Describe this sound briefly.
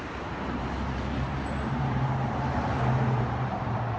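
Steady rumble of road traffic.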